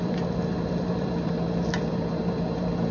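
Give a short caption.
Steady hum of a small electric fan running, with a few faint clicks and rustles as motorcycle helmets and their plastic wrapping are handled.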